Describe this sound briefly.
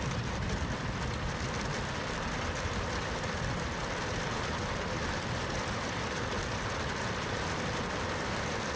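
Steady heavy rain falling on a street and nearby surfaces.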